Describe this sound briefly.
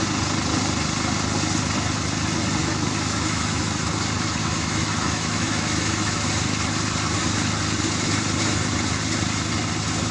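Engine-driven threshing machine running steadily while crop is fed into it: a continuous engine drone with a rushing noise over it.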